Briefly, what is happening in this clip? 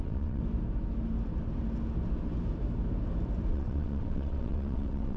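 A car being driven at a steady speed: a continuous low rumble of road and engine noise with a faint steady hum.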